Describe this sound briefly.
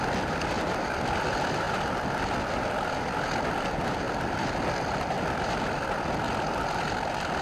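Class 31 diesel locomotive 31108's English Electric V12 engine working hard under load as it hauls the train, a loud, steady drone heard from an open carriage window close behind it, mixed with the rush of the moving train.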